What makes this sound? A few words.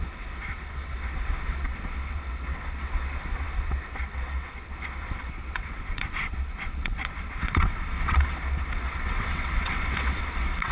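snowboard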